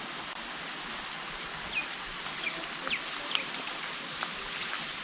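Rural outdoor ambience: a steady background hiss, with a few short, high bird chirps between about two and four seconds in.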